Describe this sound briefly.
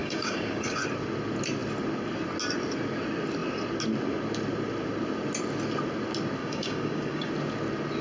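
Metal forks tapping and scraping against a plate and a plastic food tray, in irregular sharp clicks over a steady background hiss.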